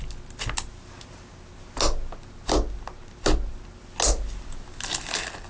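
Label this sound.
slime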